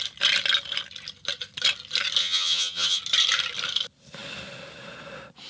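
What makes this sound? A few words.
muddling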